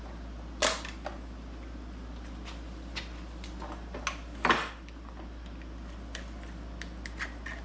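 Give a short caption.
Hand tools clicking and knocking against a MerCruiser stern-drive gimbal housing.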